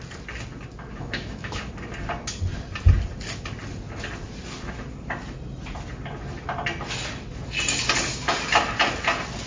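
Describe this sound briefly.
Small metal hardware and a hex key clinking and tapping against a bandsaw's metal table while parts are fitted by hand.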